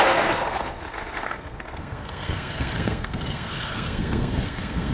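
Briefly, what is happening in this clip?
Radio-controlled New Bright Rhino monster truck driving through sand.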